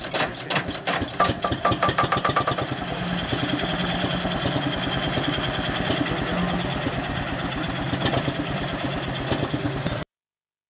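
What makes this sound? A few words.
tractor engine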